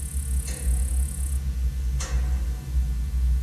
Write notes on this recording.
a wire holding abandoned metallic water tower